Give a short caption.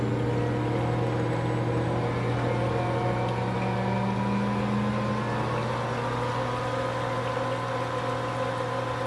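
Ankarsrum Assistent stand mixer motor running at high speed, mixing butter, eggs and liquid in its steel bowl.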